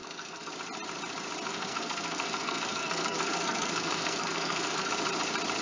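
Rover 45 engine idling steadily in the open engine bay, fading up over the first couple of seconds and then holding level.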